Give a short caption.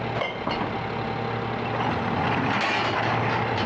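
Peterbilt 320 garbage truck's diesel engine running at raised speed.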